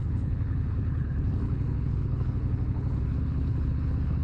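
Harley-Davidson motorcycle engine running at low revs as the bike rolls slowly along, a steady, even, fast-pulsing exhaust note.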